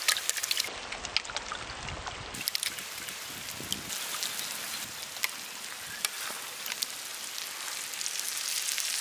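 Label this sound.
frying eggs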